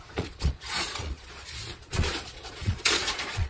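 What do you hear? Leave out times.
Plastic packaging bag rustling and crinkling as it is handled and pulled open, with a few soft bumps.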